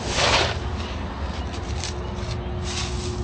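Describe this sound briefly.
Steady low rumble of an idling vehicle engine.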